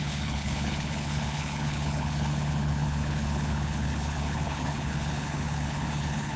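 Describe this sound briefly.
A Humvee-mounted compressed air foam system spraying: a steady engine hum under the continuous hiss of the foam stream.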